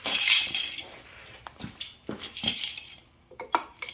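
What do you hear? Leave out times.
Three-jaw puller being fitted to the engine's crankshaft balancer: a run of irregular metallic clinks and clatters, some ringing briefly, as the steel jaws and forcing screw knock against the balancer.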